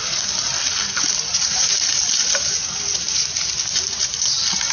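Young macaque monkeys crying out as they scuffle and grapple on the ground.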